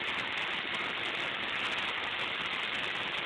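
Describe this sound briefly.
Twin MTU marine diesel engines running in a yacht's engine room.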